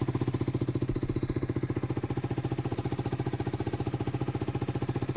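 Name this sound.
motorcycle engine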